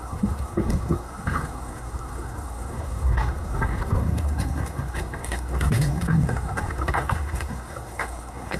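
A child's footsteps and a kick scooter on concrete: irregular light taps and clicks, with two louder knocks about six seconds in.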